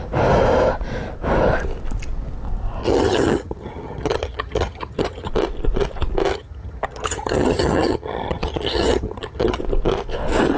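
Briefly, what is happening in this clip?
Close-up eating sounds of a person eating rice noodles in soup: several loud slurps of noodles, with chewing and crunching in between.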